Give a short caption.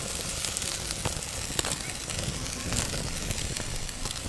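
Marinated chicken sizzling steadily over a charcoal fire, with metal tongs and the wire grill grate clicking now and then as the meat is turned.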